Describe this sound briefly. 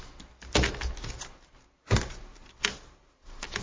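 Plastic-cased trading cards being dropped and set into plastic sorting baskets: a series of about five clattering knocks and clicks with short pauses between.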